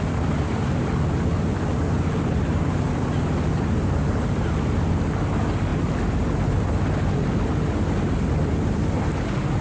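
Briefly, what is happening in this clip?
Boat engine running steadily under way, mixed with the wash of water and wind on the microphone.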